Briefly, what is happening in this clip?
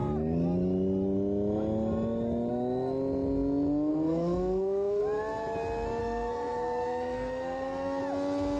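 Triumph sportbike engine revved at a standstill.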